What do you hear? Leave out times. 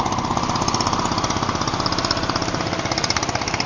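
A steady low engine drone, like a vehicle idling.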